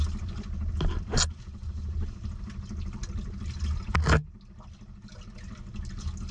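Underwater water noise on the microphone over a steady low hum, broken by three sharp clicks or knocks, the loudest about four seconds in.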